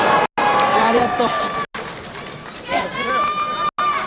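Mostly speech: Japanese TV wrestling commentary over arena background noise. Near the end a high-pitched voice calls out, and the sound cuts out briefly three times.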